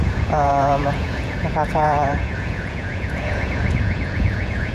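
A man's voice making two short wordless sounds, a drawn-out one and then a brief one, while he is out of breath from walking. A faint, steady warbling tone runs beneath.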